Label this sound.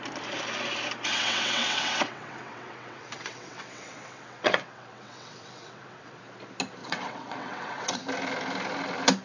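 rotary dial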